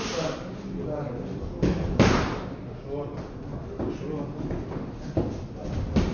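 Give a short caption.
Boxing-glove punches landing with sharp smacks, several times in quick pairs of two, the double jab known as the postman's punch, echoing in a large gym hall.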